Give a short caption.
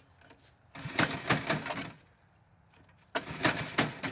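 Recoil pull-starter on the go-kart's Honda clone engine pulled repeatedly, each pull a short rasping crank. The engine does not catch between pulls.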